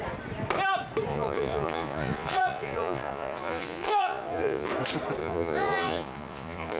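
Wooden boards being broken by martial-arts kicks and strikes: a run of sharp wood cracks spread over several seconds, with spectators' voices and shouts in between.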